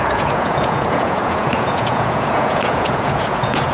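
A basketball bouncing on an outdoor hard court, dribbled three times about a second apart in the second half, over a faint steady outdoor hiss.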